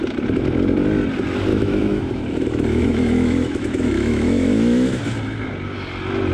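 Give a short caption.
Dirt bike engine revving up and falling back again and again as it is ridden hard over a rocky, rooty trail, with scattered knocks from the bike hitting rocks.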